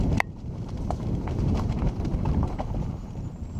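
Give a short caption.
Mountain bike rolling fast down a rocky, leaf-strewn trail: tyres crunching over stones and dry leaves.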